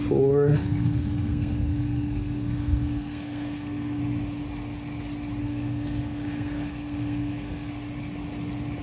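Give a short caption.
Hand digging into sandy soil and pine needles to uncover a redfoot tortoise nest: soft scraping and rustling under a steady low hum.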